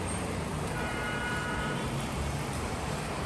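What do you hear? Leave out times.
Road traffic: engines of passing cars, vans and trucks running, a steady low rumble.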